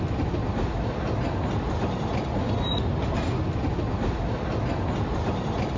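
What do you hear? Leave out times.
Freight train of tank cars rolling past: a steady rumble with wheels clicking over rail joints.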